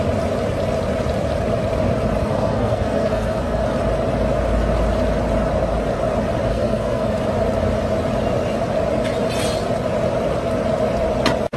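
Mutton and water boiling hard in a karahi on the stove, a steady rushing bubble as the water cooks down. The noise breaks off for an instant near the end.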